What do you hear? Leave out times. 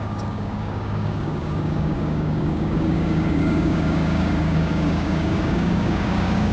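Motorboat engine running under way.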